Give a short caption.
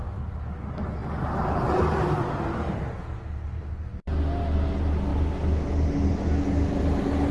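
Semi-trailer truck passing at night.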